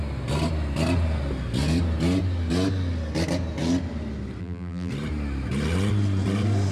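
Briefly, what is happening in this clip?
Drag-race cars' engines revving hard.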